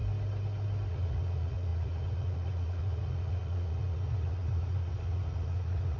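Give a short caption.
Washing machine running on a quick 30 °C programme, a steady low hum with no change in pace.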